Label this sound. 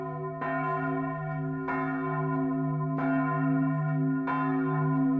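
church bell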